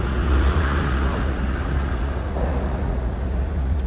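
Steady low rumble of a ferry's car deck, the ship's machinery running. Near the end comes a single sharp click as a key goes into a car door lock.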